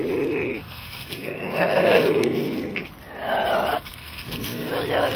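Ocelot calling: a series of about four drawn-out yowls, each lasting around a second, with short pauses between them.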